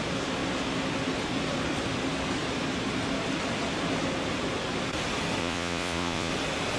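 Steady hangar ambience: an even rushing noise with a constant low hum and no distinct events.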